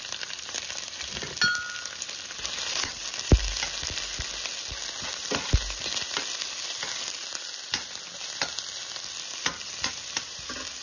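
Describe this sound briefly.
Sliced onions sizzling in hot oil in a stainless-steel pan, stirred with a metal spoon that clicks against the pan.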